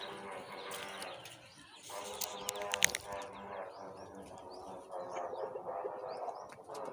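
Goats bleating: three long, drawn-out bleats a second or so apart, with small birds chirping in the background.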